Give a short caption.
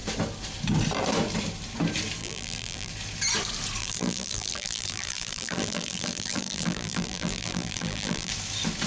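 Salmon fried rice sizzling in a hot pan while being stirred, with scattered scrapes and knocks of the spatula against the pan.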